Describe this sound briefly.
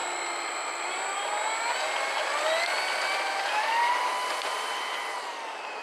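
HobbyKing Pietenpol Air Camper v2 RC model plane's electric motor and propeller whining, rising in pitch as it throttles up through the takeoff roll and climb-out.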